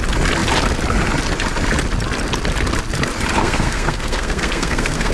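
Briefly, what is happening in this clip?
Wind buffeting the camera microphone at riding speed, with a mountain bike rattling and clattering over a rough downhill trail in many quick knocks.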